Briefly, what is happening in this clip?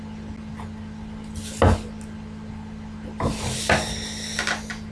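Drawing instruments knocking and sliding on a paper-covered drawing board.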